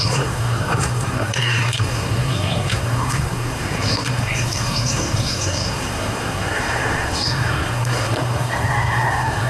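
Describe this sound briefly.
Birds chirping in short high calls, with scattered sharp clicks of chewing and spoon-eating close to the microphone, over a steady low hum.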